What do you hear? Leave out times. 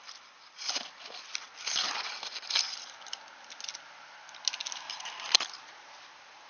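Irregular rustling, scraping and crinkling as a climber moves through sweetgum limbs and foliage, brushing leaves and bark and handling the climbing rope.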